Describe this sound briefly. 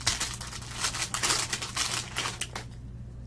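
Foil wrapper of a Bowman baseball card pack being torn open and crinkled by hand.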